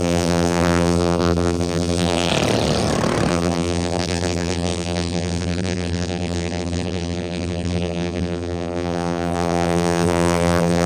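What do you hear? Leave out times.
A pack of racing go-karts running laps, their small engines sounding together in a continuous drone.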